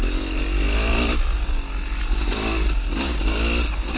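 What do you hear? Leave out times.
Dirt bike engine revving up and down over and over as the throttle is opened and closed, with a constant low rumble underneath.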